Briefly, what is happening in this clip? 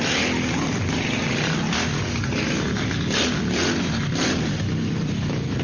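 Several small motorcycles running and revving loudly as riders pull wheelies.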